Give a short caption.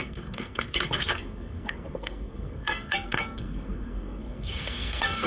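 Spatula clinking and scraping against a metal bowl as a lump of wet slime is stirred and flipped in liquid.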